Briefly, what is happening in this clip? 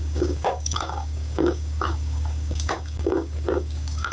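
Close-up crunching and chewing of edible chalk being bitten, a steady string of sharp crunches.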